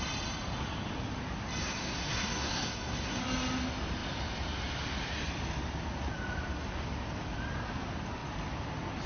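Steady background noise of a large airport terminal hall: an even low rumble and hum of machinery and crowd with no single event standing out.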